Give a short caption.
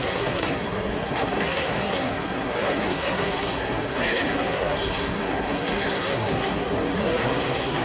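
Empty ballast hopper cars rolling past close by: a steady rumble and clatter of steel wheels on the rails.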